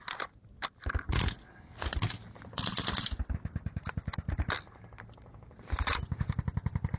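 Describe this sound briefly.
Small-arms gunfire: scattered single rifle shots.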